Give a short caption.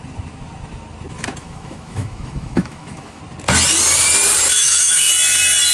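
Electric circular saw cutting through green bamboo poles in three long cuts.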